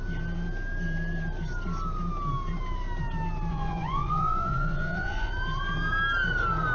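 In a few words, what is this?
siren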